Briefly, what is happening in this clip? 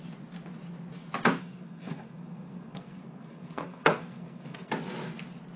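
Irregular knocks, thuds and clatters of a cardboard box and packaging being handled and set down on a workbench, over a steady low hum.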